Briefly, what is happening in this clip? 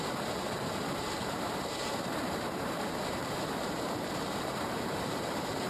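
Motors and propellers of a small remote-controlled aircraft running steadily, heard from the camera riding on it: a dense buzz with a steady high whine.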